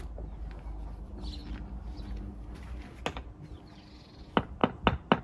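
A single sharp knock, then five quick sharp taps about a quarter second apart near the end, over faint bird chirps.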